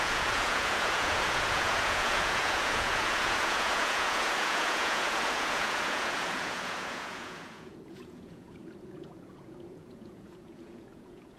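Steady rush of shallow water running along a sandstone slot canyon floor, which drops away about seven and a half seconds in, leaving faint quiet ambience.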